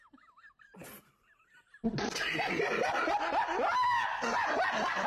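A person laughing hard and loudly, starting about one and a half seconds in and running for roughly three and a half seconds before cutting off suddenly.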